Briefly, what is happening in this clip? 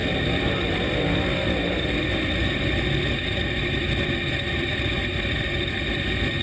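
Dirt late model race car's V8 engine idling, heard from inside the cockpit: loud and steady throughout.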